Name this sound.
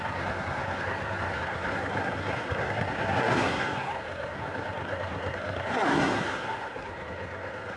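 motorcycle engine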